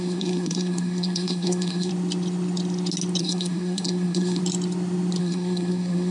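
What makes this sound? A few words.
handling clicks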